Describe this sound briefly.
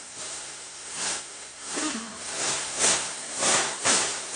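Large clear plastic sheet being shaken and flapped out, rustling and crackling in a quick series of loud swishes.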